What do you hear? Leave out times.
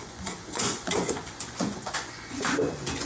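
Scattered knocks and clicks of a heat gun and other objects being picked up and handled on a cluttered worktable.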